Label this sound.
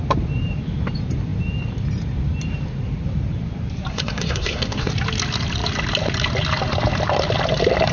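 water pouring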